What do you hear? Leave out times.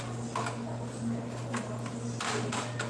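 Raw chicken drumsticks being tossed and mixed by hand with seasoning in a pan.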